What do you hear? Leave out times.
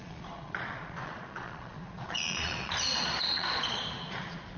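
Table tennis ball clicking off the bats and the table during a rally.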